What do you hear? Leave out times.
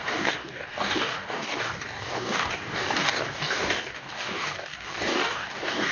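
Water splashing and sloshing in repeated surges as a person wades through it, stride after stride.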